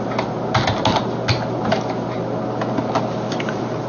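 Computer keyboard typing: a few irregular, faint keystroke clicks, a cluster of them about a second in and a couple more later, over a faint steady room hum.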